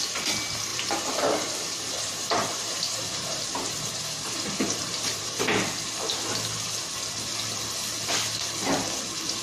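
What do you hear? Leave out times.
Sliced onions and whole spices sizzling in hot oil in a metal pot.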